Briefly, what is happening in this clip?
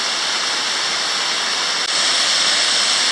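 Waterfall spilling down a rock face into a pool: a steady rush of falling water, its level jumping up or down at each cut.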